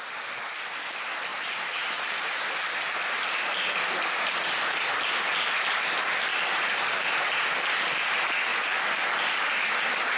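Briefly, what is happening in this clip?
Audience applauding.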